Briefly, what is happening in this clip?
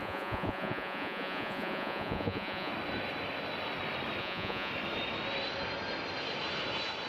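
Boeing 747's four jet engines running on the runway.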